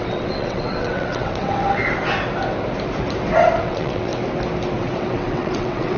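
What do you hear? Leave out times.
Grooming scissors snipping repeatedly around a Yorkshire terrier's muzzle, while the small dog gives short yips.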